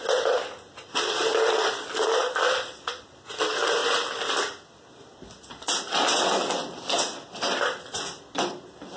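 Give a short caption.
Handling noises: many irregular knocks, scrapes and crunches.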